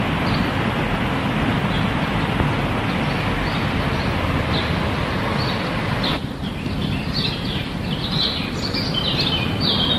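Outdoor ambience of steady background noise, with small birds chirping in short high calls that start about halfway through and come thicker near the end. The background changes abruptly twice.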